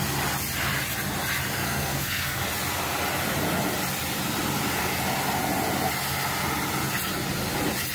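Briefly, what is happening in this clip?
Car-wash pressure-washer wand spraying a jet of water into a car's engine bay.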